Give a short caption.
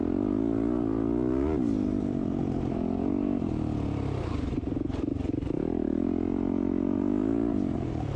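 Turbocharged Yamaha YZ450F single-cylinder four-stroke dirt bike engine being ridden hard, its revs climbing and dropping back again and again with the throttle.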